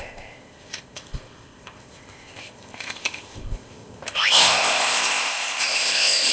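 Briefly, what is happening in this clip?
A few clicks and knocks as a steel lawn mower blade is handled.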